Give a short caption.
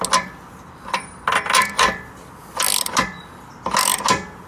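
Half-inch drive ratchet clicking in short runs of rapid pawl clicks, several times over, as it tightens a new anode rod into a Suburban RV water heater tank stroke by stroke with a 1-1/16 inch socket on an extension.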